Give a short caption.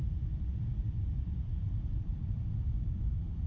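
ES2G (Siemens Desiro RUS) electric multiple unit running, a steady low rumble of wheels and running gear heard inside the passenger car.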